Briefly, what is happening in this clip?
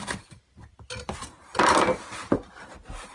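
Cardboard shipping box being opened by hand: the flaps and lid scrape and rub against each other in short bursts.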